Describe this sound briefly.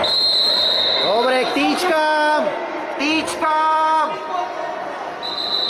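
Indoor futsal match in an echoing sports hall: players and bench shouting, with the ball being kicked and bouncing on the hard court.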